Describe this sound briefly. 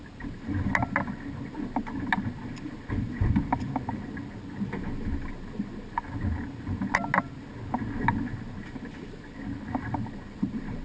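Fishing boat rocking at sea: a steady low rumble of the hull on the water, with sharp knocks and clicks now and then.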